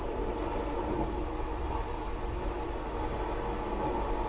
Tambon Thong Chai, Amphoe Bang Saphan, Chang Wat Prachuap Khiri Khan, Thailand - Toilette im Zug nach Surathani
Rattling and resonances of the toilette pipe in the train from Bangkok to Surathani, with a few occasional horn blowings.
5 August 2017